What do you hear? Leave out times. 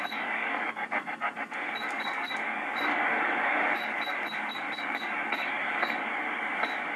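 Galaxy DX2527 CB radio's receiver static and hiss from its speaker as the channel selector is turned down through the 27 MHz band. Short high beeps come in quick runs, and the static flutters in rapid pulses several times.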